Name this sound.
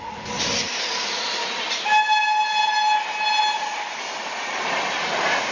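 train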